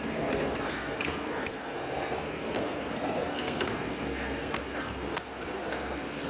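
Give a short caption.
Vacuum cleaner running steadily as its floor head is worked over tiled stair steps, with frequent sharp clicks and taps.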